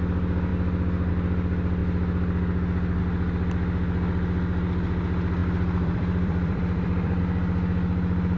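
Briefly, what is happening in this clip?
An engine running steadily at a constant speed, a low unchanging hum.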